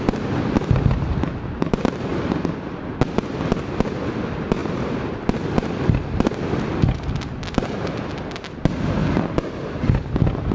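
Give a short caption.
Aerial firework shells launching and bursting in quick, overlapping succession.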